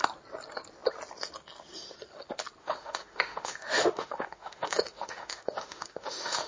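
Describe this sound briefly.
Close-miked chewing and biting as a person eats rice and curry by hand, with many short sharp mouth clicks.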